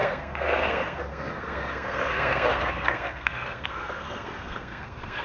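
A small electric 1:16 four-wheel-drive RC ATV driving over playground wood chips: an uneven whirring rustle that rises and falls as it drives, with a few short clicks.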